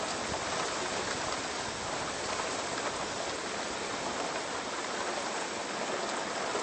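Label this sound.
water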